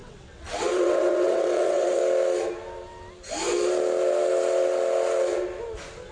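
Steam whistle of the C11 325 steam locomotive blown in two long blasts of about two seconds each, several notes sounding together over a hiss of steam, each blast sliding up slightly as it opens.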